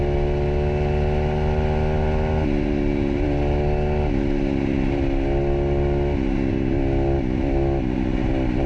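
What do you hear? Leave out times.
Pitster Pro 160cc pit bike's single-cylinder four-stroke engine running under way, heard from on the bike. The engine note slowly rises and falls.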